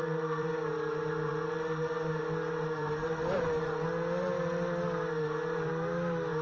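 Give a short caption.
Brushless motors and propellers of a 250-size FPV racing quadcopter whining steadily in flight, close to the onboard camera's microphone, the pitch wavering a little with throttle.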